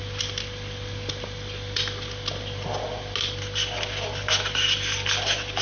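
Small irregular plastic clicks and scrapes as the flathead screw cap on the end of a rechargeable hand warmer is twisted and worked loose by hand, over a low steady hum.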